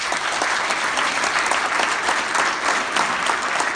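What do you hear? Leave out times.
Audience applauding: many people clapping at once, starting right away and holding steady.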